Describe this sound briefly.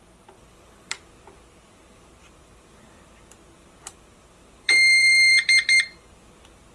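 CyberPower OR500LCDRM1U rackmount UPS beeping as its power button is held.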